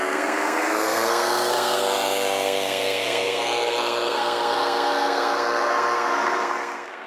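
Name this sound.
paramotor trike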